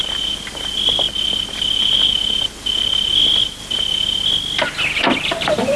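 Crickets trilling steadily in a high, even note that stops about four and a half seconds in. A few short bird calls follow near the end.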